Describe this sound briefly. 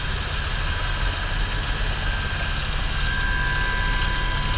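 Aérospatiale Alouette II helicopter in flight, heard from inside the open cockpit: a steady turbine whine over the dense low noise of the rotor and engine.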